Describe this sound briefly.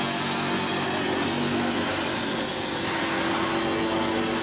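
Grinding head of a crusher-knife sharpening machine grinding the edge of a straight steel crusher blade: a steady, even grinding hiss.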